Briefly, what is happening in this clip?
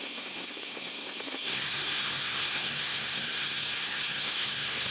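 Corded electric angle grinder running with a steady high whine and hiss as it sands and grinds wood.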